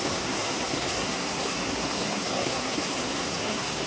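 Creek water rushing over rock ledges and small rapids: a steady, even rush of water.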